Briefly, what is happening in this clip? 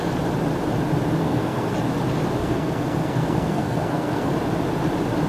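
Cruise ship's engines running with a steady low drone and a constant hum as the ship approaches.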